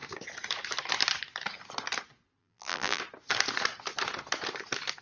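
A thin paper medicine information leaflet being unfolded and handled, crinkling and rustling in two stretches with a short pause a little over two seconds in.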